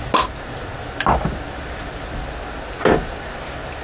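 Three sharp clicks and knocks of makeup items and a plastic bottle being picked up and handled on a tabletop, the first the loudest.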